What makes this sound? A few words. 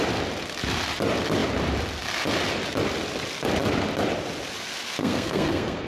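fireworks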